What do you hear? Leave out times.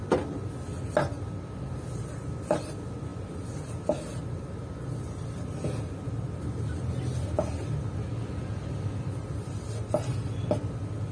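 Kitchen knife slicing a tomato on a wooden cutting board: a series of sharp, irregularly spaced knocks as the blade meets the board.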